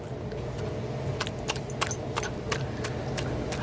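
A dog chewing and smacking its mouth on a sticky piece of bread, heard as a string of irregular sharp clicks, over a steady low background hum.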